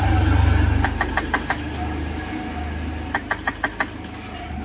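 Starter motor cranking a KTM 390 Adventure's 373 cc single-cylinder engine, which does not fire, with two quick runs of sharp clicks. The engine won't start because the battery is low, at about 11 volts.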